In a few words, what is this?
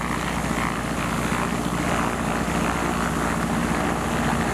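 aircraft engine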